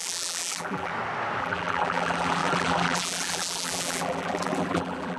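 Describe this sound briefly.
Garden hose spray nozzle squeezed in three short bursts of hissing spray onto a halibut on a cutting board.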